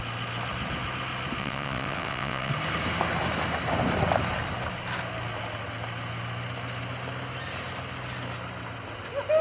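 Pickup truck engine running steadily at low speed while towing a travel trailer, a steady low hum.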